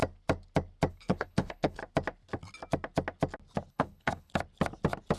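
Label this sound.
cleaver chopping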